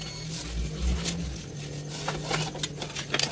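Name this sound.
spoon and bowl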